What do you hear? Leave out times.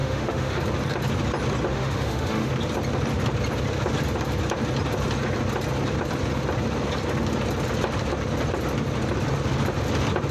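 Old truck's engine running steadily under load, heard from inside the cab on a rough dirt track, with frequent small knocks and rattles throughout.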